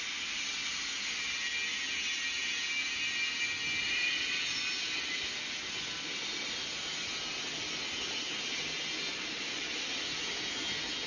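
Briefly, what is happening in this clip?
Planetary mixer with high-speed and low-speed mixing shafts running steadily, giving a continuous mechanical running noise from its motors and gear drive.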